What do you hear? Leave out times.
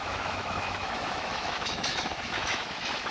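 Farm tractor engine running steadily while hitched to a Gaspardo seed drill.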